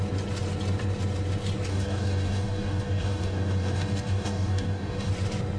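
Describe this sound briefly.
Kitchen tap running hard into a stainless-steel sink as a ceramic bowl is rinsed under it.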